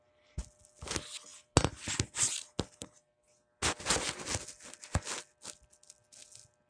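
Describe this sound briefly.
Phone handling noise.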